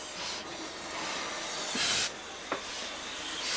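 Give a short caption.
Victorian Railways R class 4-6-4 steam locomotive R766 moving off slowly, with steam hissing in loud surges from the open cylinder drain cocks.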